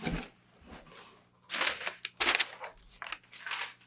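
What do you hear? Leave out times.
Paper packing filler rustling and crinkling as sheets are lifted out of a cardboard box, in several irregular bursts.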